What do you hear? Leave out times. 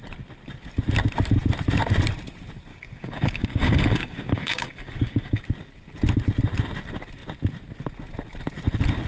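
Mountain bike rattling and clattering down a rough dirt trail: tyres rumbling over dirt and roots, with the chain and frame knocking in rapid clicks.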